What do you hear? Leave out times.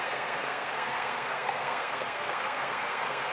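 Steady rush of flowing stream water.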